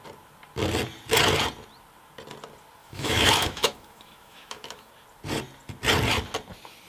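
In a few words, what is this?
file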